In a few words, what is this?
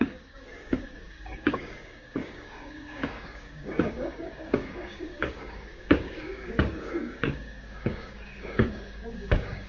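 footsteps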